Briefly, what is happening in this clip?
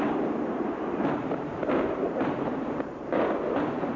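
Aerial firework shells going off in quick succession.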